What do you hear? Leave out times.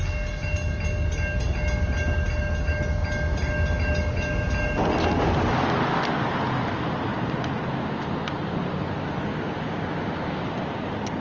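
EMD diesel switching locomotives rumbling at a level crossing, with a steady ringing tone over fast, even ticking, like a crossing signal bell.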